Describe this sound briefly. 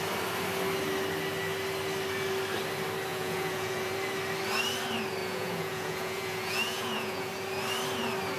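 Numatic Henry HVR200A 1200 W cylinder vacuum cleaner running on high with an AiroBrush turbo brush head working over carpet. It makes a steady motor whine, with a higher whine that rises and falls as the head is pushed back and forth.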